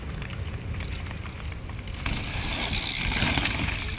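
Wind buffeting the microphone as a steady low rumble, with a louder hiss that swells about halfway through.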